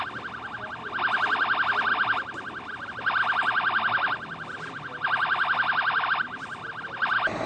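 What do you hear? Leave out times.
Fire station alert alarm.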